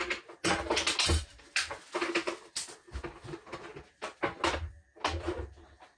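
Irregular knocks and clatter of a portable embroidery machine being handled and shifted on a wooden workbench, tipped onto its side near the end.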